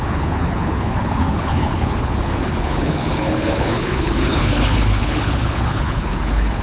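Street traffic: a steady low rumble of passing cars and other vehicles, slightly stronger in the second half.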